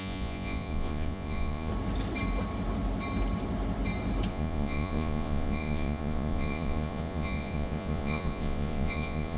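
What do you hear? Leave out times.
Two EMD GP38-2 diesel locomotives running slowly past, their non-turbocharged 16-cylinder two-stroke engines drumming and growing louder as they draw close.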